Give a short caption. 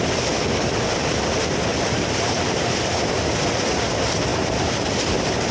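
Speedboat under way at speed: a steady, loud rush of engine and water against the hull, with wind buffeting the microphone.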